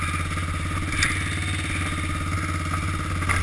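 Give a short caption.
Quad (ATV) engine running at a low, steady idle.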